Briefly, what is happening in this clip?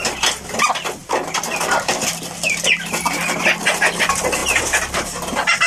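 A flock of chickens clucking while they peck at feed, with many sharp pecking clicks.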